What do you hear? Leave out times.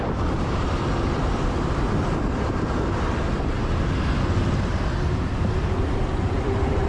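Riding on a motorbike through city traffic.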